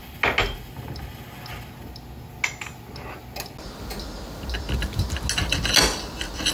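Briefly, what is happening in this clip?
Kitchen clatter.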